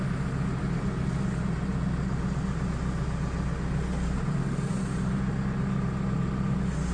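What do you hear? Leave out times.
JCB 3DX Eco Xcellence backhoe loader's four-cylinder diesel engine running steadily, heard from inside the cab.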